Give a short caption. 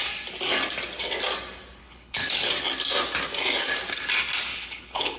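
Metal hand tools and parts clinking and scraping irregularly against the aluminium cylinder head and valvetrain of a Gen 2 Ford Coyote V8 as it is worked on by hand during a teardown.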